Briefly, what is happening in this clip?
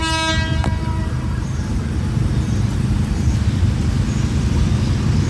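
Horn of an approaching SRT Alsthom diesel-electric locomotive sounding two blasts on one note.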